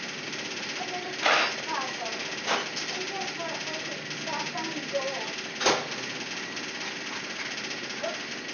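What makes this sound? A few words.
knock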